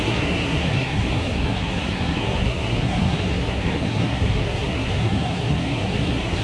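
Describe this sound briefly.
Ocean surf breaking and washing onto a beach, a steady roar of waves, with wind rumbling on the microphone.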